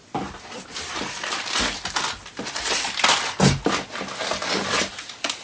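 Rummaging in a cardboard box: rustling and crinkling of cardboard and plastic-wrapped products, with a soft thud about three seconds in as an item is handled.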